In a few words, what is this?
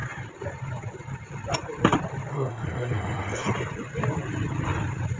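key cutting machine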